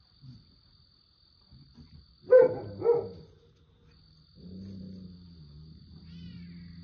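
Nigerian Dwarf goats calling: two loud, short bleats about half a second apart, then a long, low-pitched murmuring call near the end. Crickets chirp steadily behind them.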